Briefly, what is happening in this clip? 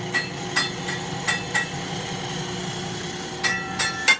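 Workshop machinery running steadily.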